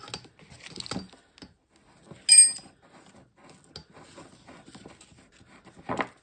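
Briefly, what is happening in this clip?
Hand-tool handling noises: pliers working a rusted hose clamp and fuel line off the outlet fitting of a plastic snowmobile fuel tank. The sound is scattered clicks, scrapes and rustles.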